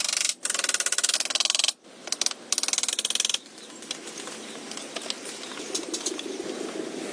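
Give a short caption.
Hatchet work on wood: irregular sharp knocks as a sawn wood round is chipped and wooden rounds are tapped into place, with rubbing and scraping of wood between strikes.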